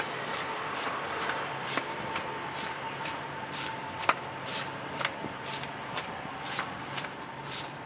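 Floured pizza dough being stretched by hand, slapped and flipped from palm to palm with a soft slap about twice a second. A faint steady hum runs underneath.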